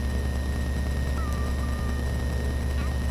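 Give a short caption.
Piper Saratoga's single piston engine and propeller running at low power on the ground before the takeoff run, a steady low drone heard through the cockpit intercom. A faint steady high whine of intercom interference runs under it.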